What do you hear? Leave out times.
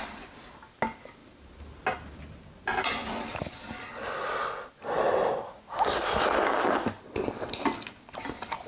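Chopsticks stirring and lifting instant ramyun noodles in a thin aluminium pot, with small clicks and scrapes against the metal.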